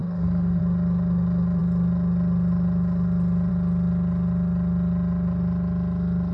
Sound effects > Objects / House appliances
Malfunctioning Heater
An audio recording of the heater in my student dorm malfunctioning
Heater, malfunctioning, rattling